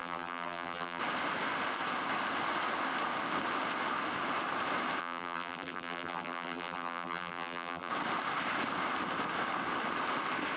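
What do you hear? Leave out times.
Steady road noise from a car driving through city traffic.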